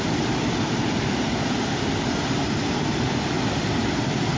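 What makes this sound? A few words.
waterfall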